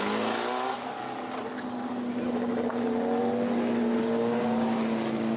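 Race car engines at high revs: one car's engine rises in pitch as it pulls away, breaking off about a second in, then another race car's engine is heard coming up the road, its pitch slowly climbing and getting louder as it nears.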